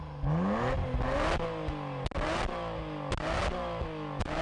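Nissan R34 Skyline GT-R's RB26DETT twin-turbo straight-six revved in several short throttle blips through a NISMO Weldina NE1 exhaust. The pitch rises and falls with each blip, with sharp clicks between them. The note is very quiet for a GT-R.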